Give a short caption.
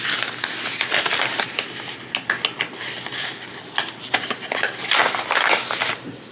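Paper sticker-book pages being handled.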